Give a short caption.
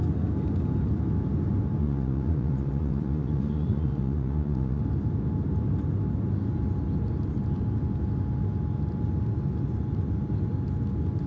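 Cabin noise of a Boeing 787-9 on its takeoff roll and liftoff.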